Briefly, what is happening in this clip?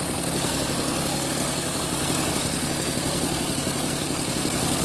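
Band sawmill's engine running steadily under a continuous drone.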